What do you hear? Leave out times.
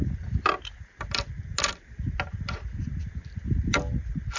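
Pieces of mirror glass clinking and clicking against each other and the wooden tabletop as they are handled, with about eight sharp clicks spread irregularly.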